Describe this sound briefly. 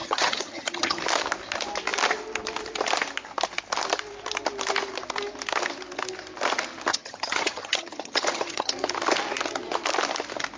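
A group of children clapping their hands, many sharp claps coming thick and unevenly, with faint voices beneath.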